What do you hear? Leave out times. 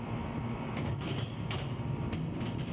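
Air-conditioner condensing unit with only its condenser fan running in a steady hum.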